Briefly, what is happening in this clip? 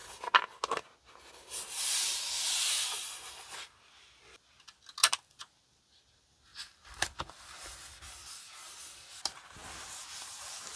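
Paper-crafting sounds.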